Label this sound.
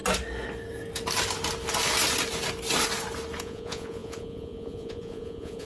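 parchment paper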